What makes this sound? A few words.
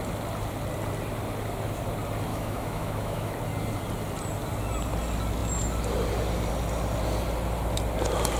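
ambient rumble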